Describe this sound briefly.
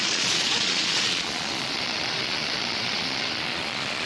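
Rushing water of a fast stream tumbling over rocks, a steady hiss.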